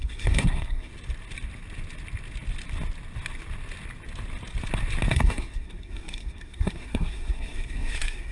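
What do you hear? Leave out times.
Mountain bike riding fast down a rough dirt and rock trail: a steady rattle and crunch of tyres and bike over the ground, broken by several sharp knocks from bumps.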